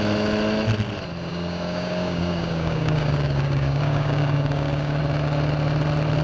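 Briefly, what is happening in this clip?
Ford Kent 1.6-litre four-cylinder engine of a Formula Ford 1600 race car at high revs under load, heard onboard.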